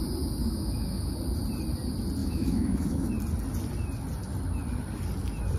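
Insects droning steadily in high continuous tones, with a short chirp repeating about every two-thirds of a second and a low rumble underneath.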